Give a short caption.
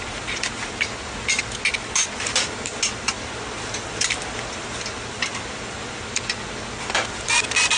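Hand ratchet clicking in quick runs as the main bearing cap bolts of an LS V8 block are backed out, with short pauses between runs.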